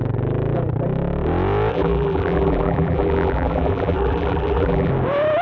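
Engine of a small off-road vehicle running while it is ridden along a trail, its pitch rising and falling with the throttle. Near the end a brief strong, wavering high tone sounds over it.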